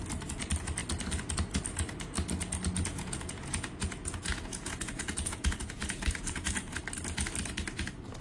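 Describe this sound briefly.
Rapid, continuous typing on a mechanical keyboard fitted with Outemu box blue switches.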